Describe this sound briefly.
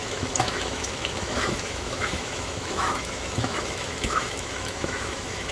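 Pan of buttered elbow macaroni sizzling on the stove: a steady sizzle with scattered small pops and ticks while chopped cilantro is scraped in from a plastic cutting board.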